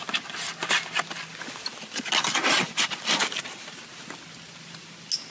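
MRE ration packaging being handled: foil and plastic pouches and a cardboard sleeve rustling and crinkling in a run of short scrapes, busiest about two to three seconds in, with one sharp click near the end.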